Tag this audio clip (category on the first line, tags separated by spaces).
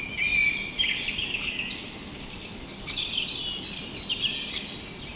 Soundscapes > Nature
raspberry-pi data-to-sound alice-holt-forest weather-data modified-soundscape Dendrophone sound-installation artistic-intervention phenological-recording natural-soundscape nature field-recording soundscape